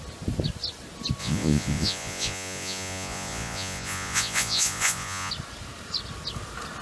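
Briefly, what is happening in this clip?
A small bird chirping over and over with short, high chirps.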